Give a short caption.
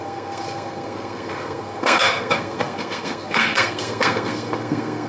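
Raw potato chunks knocking against a speckled enamel roasting pan as a hand pushes them around in it.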